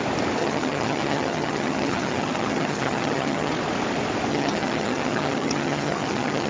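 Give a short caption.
Shallow river rapids rushing steadily over rocks.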